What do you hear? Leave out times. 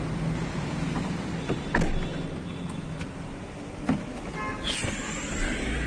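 A vehicle's steady engine hum, broken by several sharp knocks and clunks.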